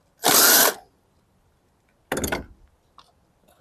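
DeWalt cordless driver with an 8 mm socket spinning for about half a second, its whine sweeping up in pitch, as it runs a bolt on the mower. A second, shorter and quieter burst follows a couple of seconds in.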